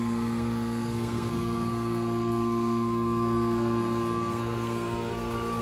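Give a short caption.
Hydraulic power unit of a scrap iron baler running: the electric motor and hydraulic pump give a steady hum with a whine of several held tones on top.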